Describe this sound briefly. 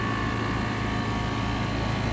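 New Trane XR 4-ton air conditioner condensing unit running: its compressor and condenser fan make a steady hum with fixed tones and a low, even pulsing, the unit in normal cooling operation.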